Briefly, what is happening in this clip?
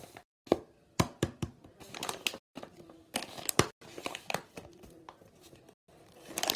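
A soft plastic wet-wipes pack with a plastic flip lid being handled: crinkling of the wrapper mixed with sharp clicks and taps.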